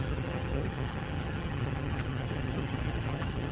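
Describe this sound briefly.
A vehicle driving along a dirt road, heard from inside the cab: a steady low engine and tyre rumble with wind noise over it.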